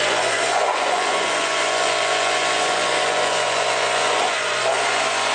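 A power tool motor running loudly and steadily, its whine dipping briefly in pitch twice as it is loaded, then cutting off abruptly.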